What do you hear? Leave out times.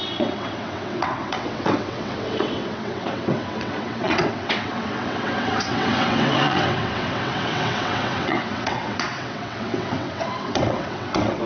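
Meat cleaver chopping snake meat on a thick wooden chopping block: sharp knocks of the blade striking the block, irregularly spaced and coming in small clusters.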